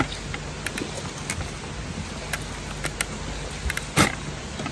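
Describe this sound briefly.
Eggplant being sliced lengthwise on a V-blade mandoline slicer.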